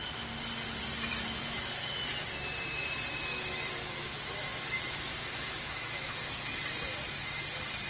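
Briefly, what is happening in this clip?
Norfolk & Western 611, a J-class 4-8-4 steam locomotive.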